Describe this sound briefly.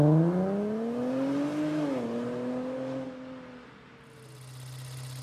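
Infiniti Q50's 3.0-litre twin-turbo V6 with its mufflers deleted, revved while standing.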